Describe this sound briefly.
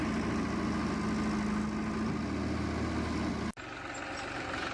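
JCB 3DX backhoe loader's diesel engine running steadily and loud while it digs and loads soil.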